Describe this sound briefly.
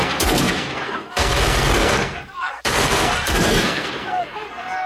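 Movie gunfight: repeated gunshots and two long bursts of automatic fire.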